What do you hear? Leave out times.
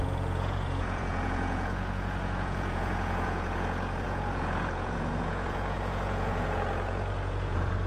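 Kubota compact tractor's diesel engine running as the tractor moves with a log in its loader grapple.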